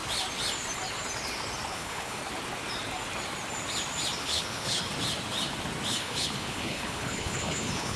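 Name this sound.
rainforest ambience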